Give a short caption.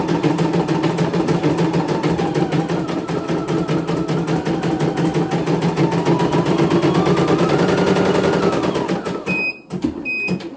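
CNY E900 computerised embroidery machine stitching a design at speed, a dense, rapid, even run of needle strokes.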